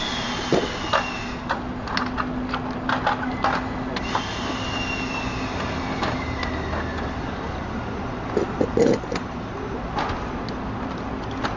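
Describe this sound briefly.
Rail yard sounds around a standing electric locomotive.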